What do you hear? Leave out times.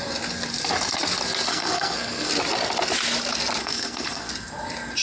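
Plastic toy trucks being handled and pushed over dirt.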